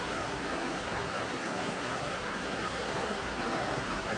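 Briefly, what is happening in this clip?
Steady rush of a mountain river's flowing water.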